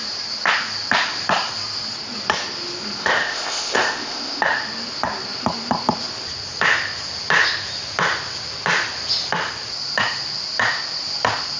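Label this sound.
tool strikes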